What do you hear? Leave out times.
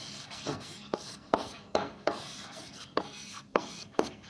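Handwriting.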